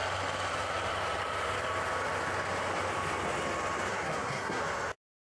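Diesel locomotive engine, a JNR-type DE10 diesel-hydraulic, running steadily with a low hum and a whine as it passes with its passenger coaches. The sound stops suddenly near the end.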